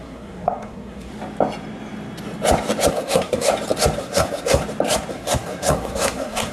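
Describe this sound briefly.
Chef's knife chopping peeled cucumber on a wooden cutting board.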